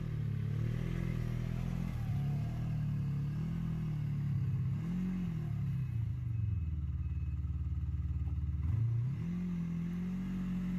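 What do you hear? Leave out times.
Snowmobile engine running and being throttled up and down as the sled is driven on ski wheels across rough grass, its pitch rising and falling again and again.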